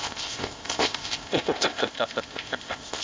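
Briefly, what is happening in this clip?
A run of irregular knocks and clicks at a front door as it is unlocked and opened.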